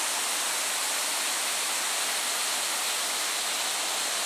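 Small waterfall on a rocky forest stream: water rushing and splashing over the stones in a steady, even rush.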